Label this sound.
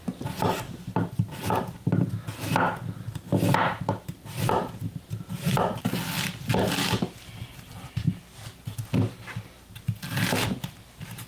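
tap water, knife chopping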